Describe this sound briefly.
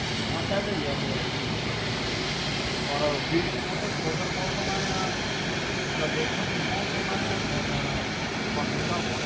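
Steady hum and rush of a twin-engine Hawaiian Airlines jet airliner taxiing past, with indistinct voices now and then.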